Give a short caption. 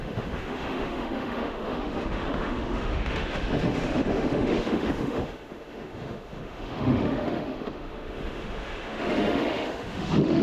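Snowboard riding down a groomed run.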